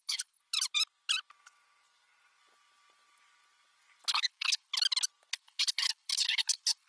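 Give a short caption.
Wax applicator sponge squeaking as it is rubbed over a smooth waxed metal panel.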